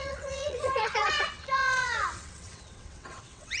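Young children's voices crying out and squealing in play: a long high held cry, a few quick cries, then a falling 'whoa' about two seconds in.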